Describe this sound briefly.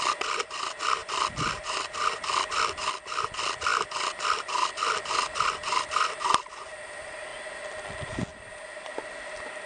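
Bow drill being worked.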